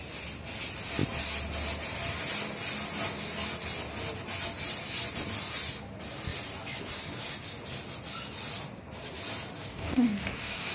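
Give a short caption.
Continuous sanding: a steady scraping and rubbing in many quick strokes.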